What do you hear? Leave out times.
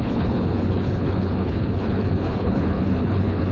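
Steady road noise of a vehicle cruising at highway speed, heard from inside the vehicle, with a constant low hum.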